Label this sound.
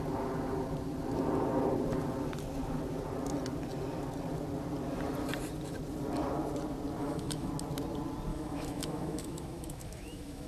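engine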